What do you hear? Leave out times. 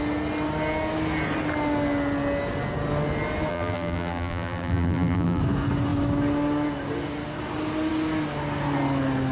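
Scratch-built RC plane's motor and propeller running in flight overhead, one steady tone whose pitch slowly rises and falls as the plane passes and the throttle changes.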